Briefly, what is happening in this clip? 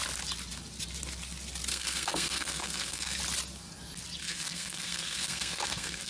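Wet sand-cement lumps squeezed and crumbled by hand into a basin of water: crumbs crackling apart, water sloshing and trickling as the pieces break and drop in.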